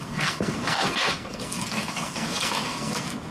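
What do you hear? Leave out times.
Putty knife scraping under the foam-rubber seal of a power-vent water heater's sheet-metal blower hood, with irregular metallic clinks and scrapes as the stuck hood is pried and rocked loose.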